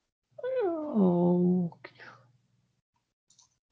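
A single drawn-out vocal sound about a second and a half long, gliding down in pitch and then levelling off, with a short click just before it and a few faint clicks after it.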